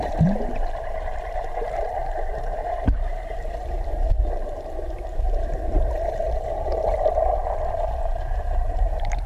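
Underwater sound picked up by an action camera in its waterproof housing: a steady muffled water hiss with a low rumble, a few dull knocks and bubbling, and a brief splash near the end.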